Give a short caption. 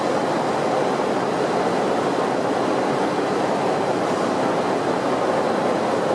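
Loud, steady machinery noise of a container ship's engine room in operation: a dense, unbroken din of running engines, pumps and blowers, with a few faint steady hums within it.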